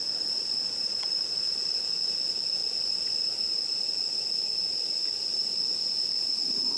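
Steady chorus of night-singing insects, one continuous shrill high note that does not break. Near the end a short low voice sound is heard over it.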